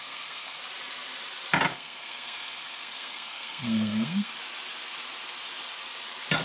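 Marinated beef frying in a pan, a steady sizzle. Two sharp knocks cut through it, one about two seconds in and one near the end, and a short hum of a voice comes about four seconds in.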